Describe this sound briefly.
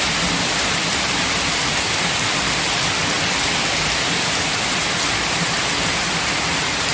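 Heavy rain pouring onto asphalt and parked cars, a steady, even hiss of the downpour.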